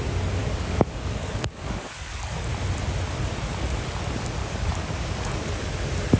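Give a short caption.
Heavy rain pouring down.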